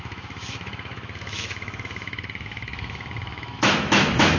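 Steady low rumble of an engine idling. Near the end it is cut into by a fast run of loud, sharp bangs, about four a second, like hammering on metal.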